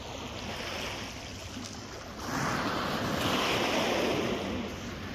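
Surf washing on the shore, with one larger wave swelling up about halfway through and then ebbing away.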